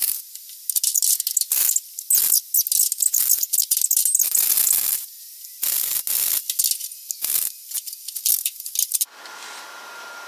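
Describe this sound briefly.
MIG (wire-feed) welder arc crackling in short bursts with brief pauses between them, as a row of stitch welds is laid along a steel inner rocker panel.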